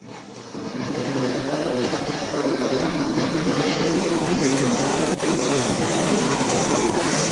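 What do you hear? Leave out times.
Class III whitewater rapid rushing loudly around a kayak, heard with wind and water noise on a boat-mounted camera's microphone.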